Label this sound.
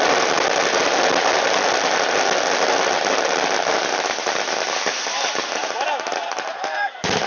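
fireworks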